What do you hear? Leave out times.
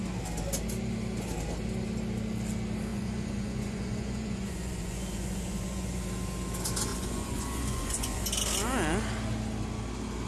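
Flatbed tow truck's engine running with a steady low hum while its winch pulls a car up onto the deck.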